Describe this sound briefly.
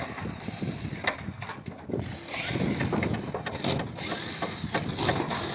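Thin metal roof tiles rattling, knocking and scraping with irregular clicks and clanks as roofers work on them and take the roof apart.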